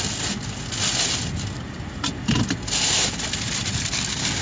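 Thin plastic carry-out bag rustling and crinkling in bursts as it is handled inside a car, with a sharp click a little over two seconds in.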